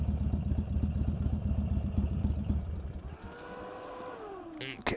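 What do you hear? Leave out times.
2005 Buell XB9R Firebolt's V-twin idling.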